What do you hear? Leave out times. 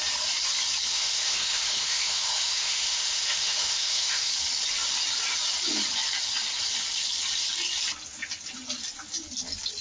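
Mutton boti kebabs on skewers sizzling in oil on a hot tawa over a medium flame, a steady hiss.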